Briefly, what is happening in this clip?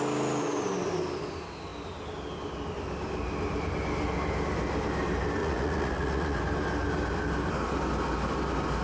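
Twin-turbocharged Ford 428 Windsor V8 running on an engine dynamometer. It runs steadily.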